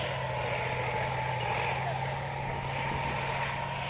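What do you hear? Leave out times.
A heavy vehicle engine running steadily with a constant low hum and a thin whine over a rush of noise.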